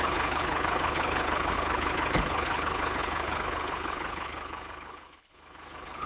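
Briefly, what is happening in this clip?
Diesel tractor engine running at a steady chug.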